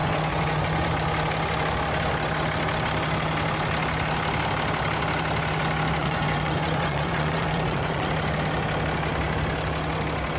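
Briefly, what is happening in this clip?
The 2017 Ram 2500's Cummins 6.7-litre straight-six turbo diesel idling steadily.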